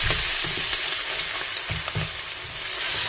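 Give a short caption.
Sliced onions with ground garlic and ginger sizzling steadily in hot oil in a stainless steel pot, with a wooden spoon stirring them and now and then knocking softly against the pot.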